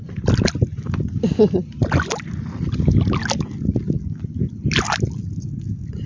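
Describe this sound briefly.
Hand sloshing and splashing in shallow water while groping in the muddy bottom for clams.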